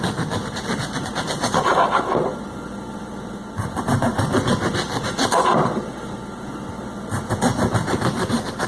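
A small kitchen knife sawing back and forth into an overripe yellowed cucumber on a wooden cutting board. It comes in three runs of rapid rasping clicks, each two to three seconds long and each growing louder near its end.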